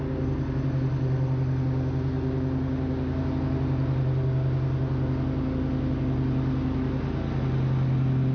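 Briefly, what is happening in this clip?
An engine running steadily at a constant speed, loud and close, with a droning even pitch that doesn't change throughout.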